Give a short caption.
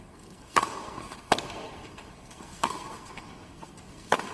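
Tennis rally.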